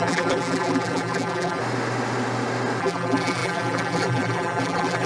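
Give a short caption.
Craftsman 12-inch band saw-sander running steadily with a motor hum while its blade cuts dovetail kerfs in a small board.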